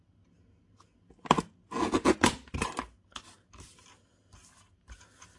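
Small Stampin' Up paper trimmer's sliding blade cutting through cardstock, loudest for about a second and a half starting a moment after a second in, followed by softer rustles and taps of the cut card being handled.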